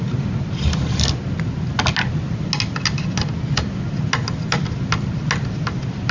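Irregular light clicks and taps of a screwdriver and wires against a steel electrical box being wired up, over a steady low hum.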